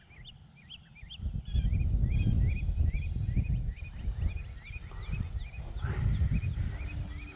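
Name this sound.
wind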